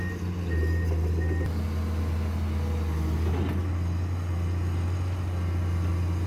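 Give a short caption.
Komatsu PC210 hydraulic excavator's diesel engine running steadily under load while digging, its note dipping and rising as the work changes.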